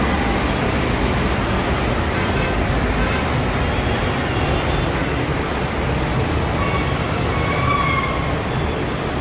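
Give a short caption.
Steady road traffic noise from the busy street below.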